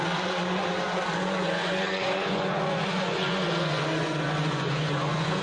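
Engines of a pack of dirt-track stock cars running hard together during a race: a steady, loud blend of engine tones, with pitches shifting slightly as cars accelerate and pass.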